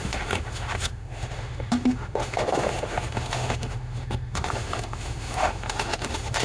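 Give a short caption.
Cardboard packaging handled on a workbench: a box and its printed sleeve sliding, flaps folding and tucking shut, with irregular scrapes, rustles and small knocks.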